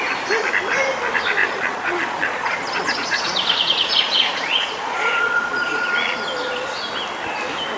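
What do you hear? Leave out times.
Birds calling and singing, with several rapid trills of high notes, over a steady outdoor background hiss.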